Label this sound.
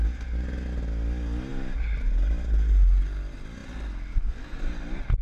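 motorcycle engine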